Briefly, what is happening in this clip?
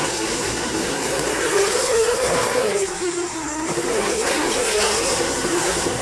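Drone's electric motors and propellers whining, heard from its onboard camera, the pitch rising and falling constantly as the throttle changes.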